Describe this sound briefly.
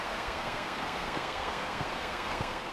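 Steady rush of a stream running in the wooded gully below.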